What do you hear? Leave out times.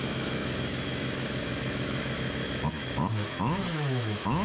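Small two-stroke engine of a mini Goped bike idling steadily.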